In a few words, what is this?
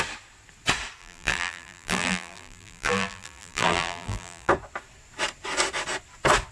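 machete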